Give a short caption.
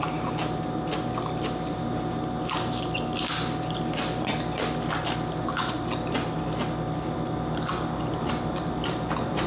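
Close-up eating sounds: a person chewing and crunching cooked vegetables (sweet potato leaves, long green beans, okra), with many small wet mouth clicks.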